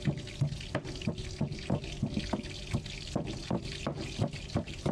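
Pestle pounding a wet mash of chilies, garlic and sugar in a stone mortar: steady, even thuds about three times a second.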